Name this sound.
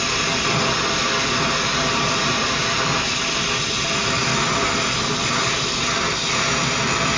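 torch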